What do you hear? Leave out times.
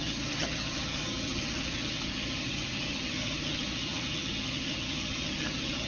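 Steady hum of a machine running in the background, an even low drone without change.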